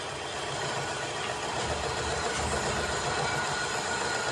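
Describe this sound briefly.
Metal lathe turning a steel PTO shaft part, the cutting tool shaving its spinning outer surface: a steady machine drone with a held high whine.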